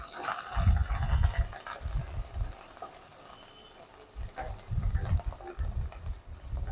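Wooden spatula stirring green chillies, ginger and curry leaves frying in mustard oil in a kadai, scraping in two spells over a light sizzle.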